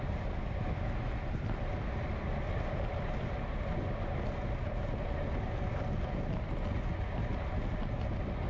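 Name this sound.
wind noise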